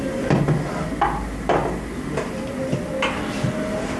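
A few light, sharp clicks and knocks of a metal wheelchair frame being handled at its leg-rest fittings, spread over a few seconds against a faint steady room hum.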